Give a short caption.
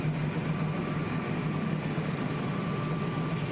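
Soap-making machinery running: a steady mechanical din with a low motor hum.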